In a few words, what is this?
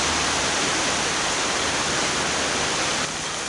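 hiss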